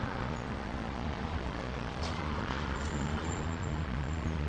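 A steady low engine hum, as of a vehicle idling, with a few faint high chirps about three seconds in.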